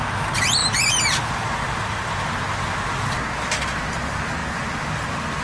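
A bird chirps a quick run of falling notes about half a second in, over a steady hiss and a low hum.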